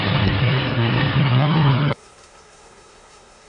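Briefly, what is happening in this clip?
A twin-engine jet airliner passes low overhead, its engine whine falling in pitch.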